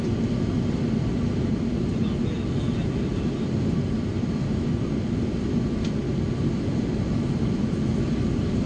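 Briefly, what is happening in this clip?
Cabin noise inside an Airbus A330-200 airliner in flight: a steady deep rumble of engines and airflow, with a faint steady hum above it.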